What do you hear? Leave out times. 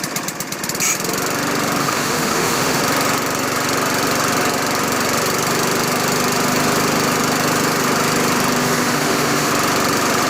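Briggs & Stratton 3.5 HP lawn mower engine pull-started and catching at once.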